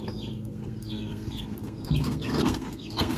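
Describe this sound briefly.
Chickens clucking and calling, with many short, high, falling calls repeating throughout. There are a few sharp knocks in between.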